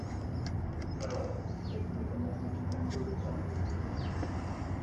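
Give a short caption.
Outdoor background: a steady low rumble with birds chirping now and then, and a few faint clicks.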